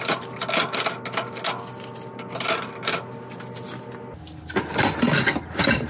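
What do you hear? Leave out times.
Metal spoons and forks clinking against each other and the dishwasher's plastic cutlery tray as they are slotted in: a quick run of sharp clinks.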